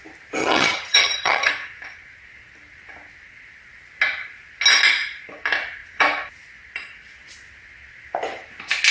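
Metal wrench clinking and clicking against engine fittings as the idle air control valve is unbolted. The clinks come in three short flurries: about half a second in, again around four to six seconds, and near the end.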